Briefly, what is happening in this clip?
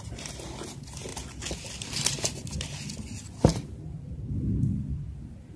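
Paper and plastic tape crinkling and rustling as they are handled.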